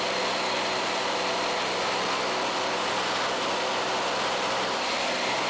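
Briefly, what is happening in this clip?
A Kitfox IV light aircraft's piston engine and propeller running steadily in flight, heard from inside the cockpit as a loud, even drone.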